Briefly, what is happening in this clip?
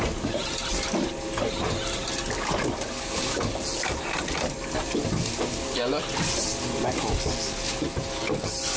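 Small boat's outboard motor running steadily at idle with an even hum, over the slap of water on the hull and scattered knocks on the boat.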